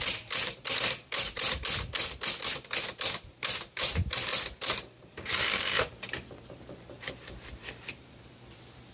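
Typewriter keys striking in a quick, even run of about three to four strokes a second as a line of text is typed. A longer half-second rasp comes about five seconds in, then a few faint clicks.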